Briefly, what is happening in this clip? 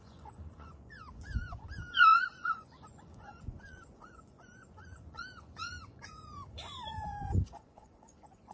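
Six-week-old XL pitbull puppies whining and whimpering in short, high, bending calls.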